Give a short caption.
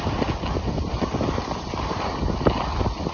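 Skis sliding and scraping over packed snow, a continuous crunching chatter, with wind rumbling on the microphone.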